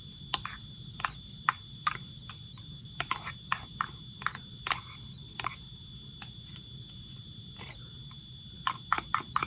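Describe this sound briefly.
Clear plastic fork clicking and scraping against a tuna cup as tuna is dug out onto a paper plate: a string of light, irregular clicks over a steady low hum and a faint steady high tone.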